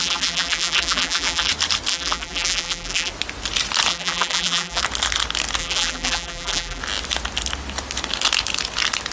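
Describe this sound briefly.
A few scattered light clicks and scrapes of a wooden stick on a plastic sheet.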